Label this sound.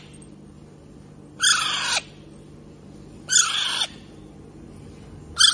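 parakeet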